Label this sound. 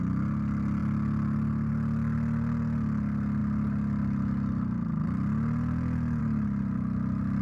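ATV engine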